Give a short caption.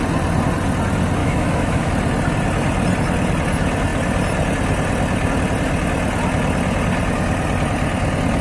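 Kartar Crop Cruiser combine harvester running steadily while cutting standing wheat: a loud, even drone of engine and machinery.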